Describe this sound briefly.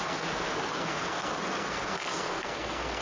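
Steady rushing of creek water running over rocks.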